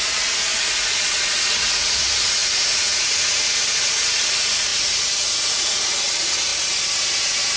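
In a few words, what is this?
gas cylinder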